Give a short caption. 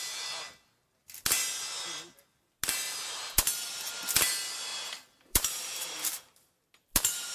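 Cowboy action shooting stage.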